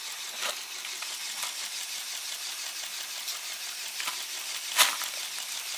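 Lego Technic crane grab and popcorn being handled: a few light plastic clicks and one sharp click about four and a half seconds in, over a steady hiss.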